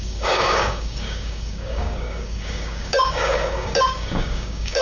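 A woman breathing hard while working through dumbbell curls to presses: a long exhale about half a second in, then three short, sharp breaths about a second apart near the end.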